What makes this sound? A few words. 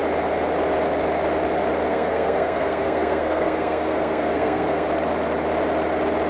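propeller aircraft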